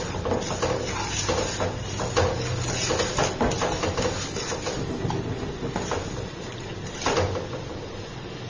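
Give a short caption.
Wooden spatula stirring and scraping semolina around a nonstick kadai as it roasts in ghee: a steady run of short scrapes with light knocks against the pan.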